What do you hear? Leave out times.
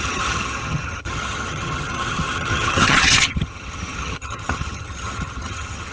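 Water rushing and sloshing against a Sunfish sailboat's hull as it sails through breaking waves, with a few sharp splashes of spray.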